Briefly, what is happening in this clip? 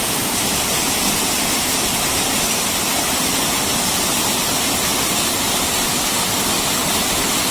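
Small mountain stream running and splashing down over rocks in little cascades, a steady sound of flowing water.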